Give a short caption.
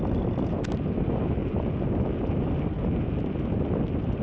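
Wind buffeting the microphone of a camera carried on a moving bicycle, a steady loud rumbling rush.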